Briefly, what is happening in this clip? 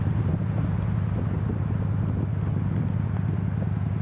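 City traffic on rain-wet roads.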